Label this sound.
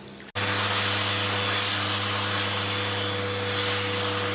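hand dryer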